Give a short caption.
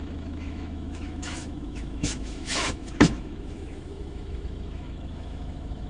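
A few sharp knocks and thuds from the van's plywood storage boxes.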